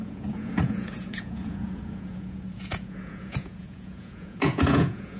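Scissors snipping through a hemmed fabric strip to trim it: a few separate snips, then a quick run of louder snips about four and a half seconds in.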